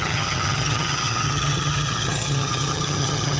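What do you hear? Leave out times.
John Deere 5050D tractor's three-cylinder diesel engine running steadily while the tipping trolley is raised to dump its load of mud.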